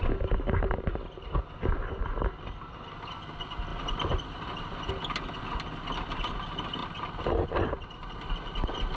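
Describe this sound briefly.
Small motorcycle engine of a tuk-tuk (motorcycle-sidecar tricycle) running steadily while under way, heard from inside the sidecar.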